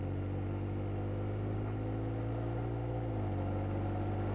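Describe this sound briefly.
Ford F-150's 3.5L twin-turbo EcoBoost V6 with a Corsa 3-inch sport exhaust accelerating hard.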